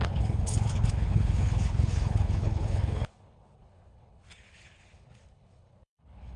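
Loud low rumble with rustling handling noise. It cuts off abruptly about three seconds in, leaving a faint hiss.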